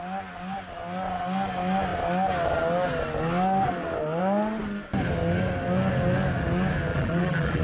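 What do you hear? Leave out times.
Arctic Cat 370 snowmobile's small two-stroke engine revving up and down as the sled rides over snow.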